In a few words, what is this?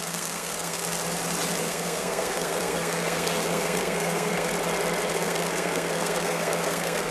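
locomotive engine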